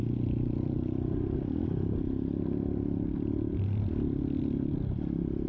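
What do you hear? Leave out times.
Viar 150 SF R pitbike's single-cylinder four-stroke engine running under way on a rough trail, the revs rising and falling.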